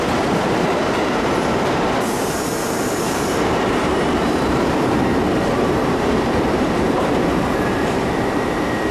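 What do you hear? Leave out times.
Bombardier-built R62A subway train pulling into the station and braking to a stop at the platform.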